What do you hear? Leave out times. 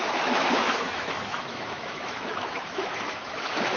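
Small lake waves lapping and washing onto a pebbly shore.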